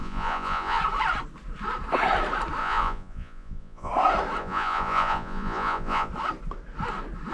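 Fishing reel whirring with a rasping, steady-pitched tone as a hooked carp is played. It comes in three stretches separated by short pauses.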